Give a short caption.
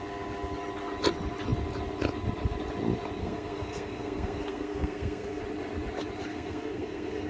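Electric fan humming steadily, with a few short knocks and rustles close by as the dogs and cat move against the camera.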